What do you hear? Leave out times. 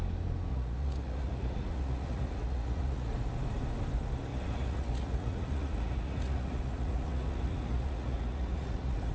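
Single-engine light aircraft's piston engine and propeller running, heard inside the cockpit as a steady loud drone with wind noise.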